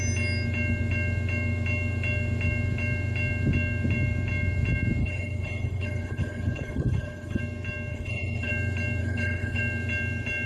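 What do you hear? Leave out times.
Level-crossing warning bell ringing in a steady, even repeat over the low rumble of a VIA Rail Canadian's stainless-steel passenger cars rolling slowly through the crossing, with irregular knocks from the wheels and cars.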